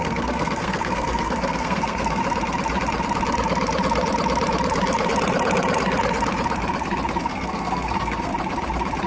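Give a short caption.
Air compressor motor inside an old jump-starter box, running with a rapid mechanical chatter; the motor is tight after having been seized.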